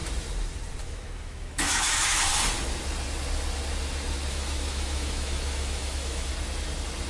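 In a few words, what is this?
car engine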